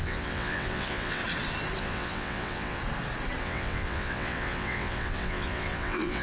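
Outdoor ambience: a steady high-pitched drone of insects such as crickets, over a low uneven rumble of wind on the microphone, with a few faint short chirps.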